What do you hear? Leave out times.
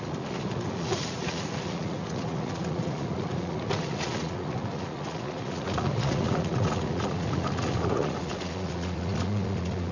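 Inside a moving car: steady engine hum and road noise while driving, with occasional light clicks.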